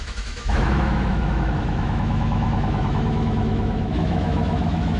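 Turbocharged Chevrolet Silverado engine cranking briefly, then catching under a second in and running steadily, heard from inside the cab. This is its first start after a turbo kit install and a run of fuel injector problems.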